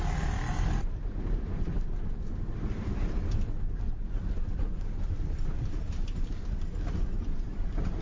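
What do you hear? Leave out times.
Mitsubishi Fuso self-loader truck's diesel engine running steadily under way, heard from inside the cab as a low drone.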